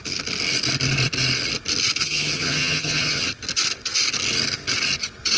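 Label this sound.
wood lathe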